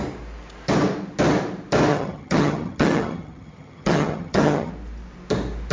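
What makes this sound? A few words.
hammer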